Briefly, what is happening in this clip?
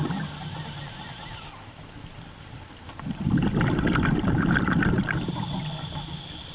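A scuba diver breathing through a regulator underwater.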